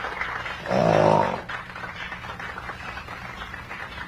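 A person's low, drawn-out groan of under a second about half a second in, over faint room noise with a steady low hum.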